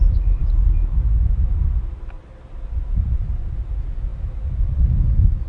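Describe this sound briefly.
Wind buffeting the microphone outdoors.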